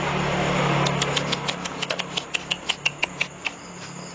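An engine hum that swells to a peak about a second in and slowly fades away, like a vehicle passing. Crickets chirp in a quick, even beat behind it.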